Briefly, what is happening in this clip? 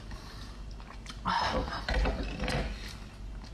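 Mouth sounds of eating a large oyster: wet slurping and chewing.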